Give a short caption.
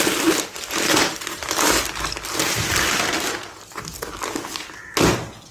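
Plastic courier mailer bag crinkling and rustling in the hands as it is opened.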